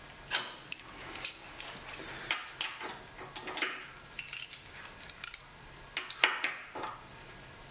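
Irregular metal clinks and scrapes of a spanner wrench being fitted to and worked on the steering stem adjusting nut, tightening the taper-roller steering-head bearings.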